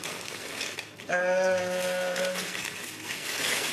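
A person's voice holding one steady note for about a second and a half. Near the end comes a rustling hiss of cornflakes being poured into a granite mortar.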